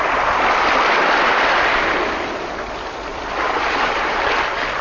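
Sea waves washing onto a shore: a rushing surge that peaks about a second in, ebbs away, then swells again more softly near the end.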